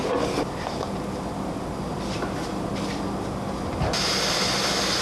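A few faint knocks of plastic being handled, then about four seconds in a kitchen tap is turned on and runs steadily, a quiet even hiss of water into a plastic pitcher.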